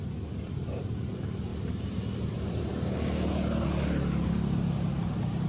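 Low, steady engine drone of a passing motor, growing louder about two and a half seconds in and peaking a second or two later.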